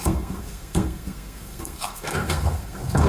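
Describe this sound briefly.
Carving knife whittling a wooden stick clamped in a shaving horse.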